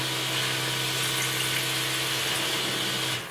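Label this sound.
water pump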